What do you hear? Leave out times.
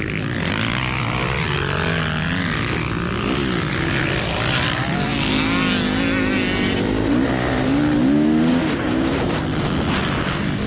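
Motocross motorcycle engines racing, revving up and down repeatedly as they accelerate and back off.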